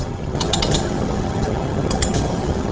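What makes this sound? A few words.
keyboard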